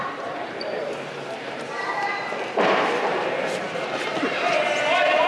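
Arena room sound during a grappling exchange: faint distant voices and light thuds and slaps of bodies and feet on the mat. A sudden louder noise comes in about halfway through, and near the end a commentator's excited voice rises.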